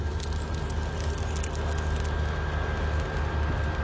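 Brush pile burning in an open pit, with scattered faint crackles over a steady low rumble.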